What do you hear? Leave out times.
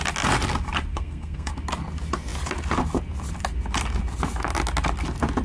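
Plastic blister pack and card backing of a five-car die-cast toy set crinkling and crackling as fingers pry and tear it open: a stream of irregular sharp crackles.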